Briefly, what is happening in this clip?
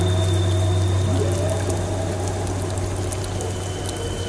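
Ambient soundtrack: a steady low drone with a few long held tones, over trickling, dripping water.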